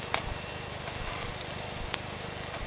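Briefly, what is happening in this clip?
Electrical tape being pulled off the roll and wrapped around a spliced cable joint: scattered crackles and sharp clicks from the tape and cable handling, over a steady electrical hum.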